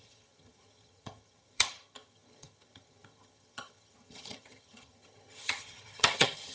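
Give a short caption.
Clips of a laptop's one-piece bottom panel clicking and snapping loose one after another as it is pried off, with scraping and rubbing between the sharp clicks.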